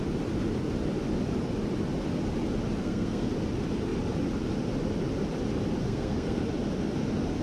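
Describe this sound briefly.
Water pouring over a low dam spillway and churning through the whitewater rapids below: a loud, steady rushing, deepest and strongest in the low end.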